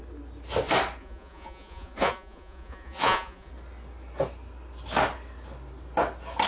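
Kitchen knife cutting peeled raw potatoes on a wooden cutting board: about seven separate cuts, each ending in a sharp knock of the blade on the board, roughly one a second.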